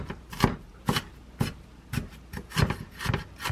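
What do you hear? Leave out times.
Chef's knife slicing onion on a wooden cutting board.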